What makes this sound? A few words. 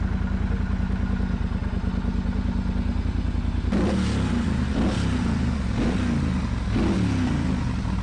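motorcycle engine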